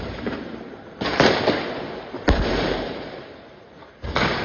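Fireworks exploding: two sharp bangs about a second apart, each trailing off, and a softer burst near the end.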